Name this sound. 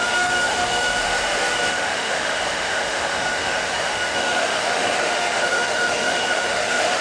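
hair dryer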